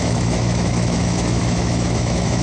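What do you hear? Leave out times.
R22 air conditioner condensing unit running with its contactor held in by hand: the compressor hums steadily under the rush of the condenser fan, pumping the refrigerant down into the outdoor unit as the low-side pressure falls toward zero.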